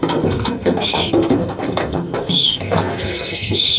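Sheep moving on wooden boards, their hooves knocking and shuffling. A short high chirp repeats about every second and a half over the shuffling.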